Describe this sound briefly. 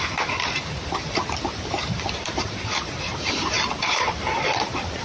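Red fox nosing about in straw bedding, looking for a place to cache its food: faint, scattered rustling and scraping with soft clicks.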